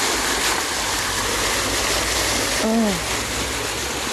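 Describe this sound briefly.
Splash-pad fountain jets spraying up through a metal floor grating, a steady hiss of falling, splashing water.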